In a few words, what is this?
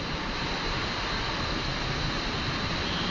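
waterfall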